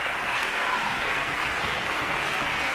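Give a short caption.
Concert audience applauding steadily through a curtain call.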